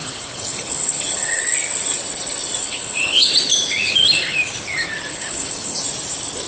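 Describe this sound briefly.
Forest ambience: a steady high insect drone like crickets.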